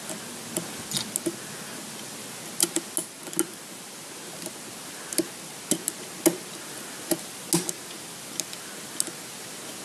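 Irregular small metallic clicks of a steel pick working the pins of a pin-tumbler lock held under light tension, with a few sharper clicks standing out.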